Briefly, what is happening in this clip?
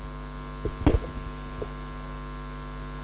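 Steady electrical hum in a quiet room.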